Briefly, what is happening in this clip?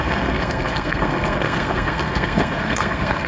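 A pot of sinigang sa miso broth bubbling steadily at the boil under a heap of freshly added mustard greens, with a few sharp clicks of a spoon against the pot.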